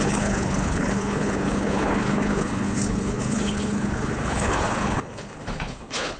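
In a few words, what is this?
keys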